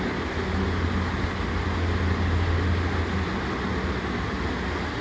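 Steady low hum under a constant hiss of background room noise, with no distinct events.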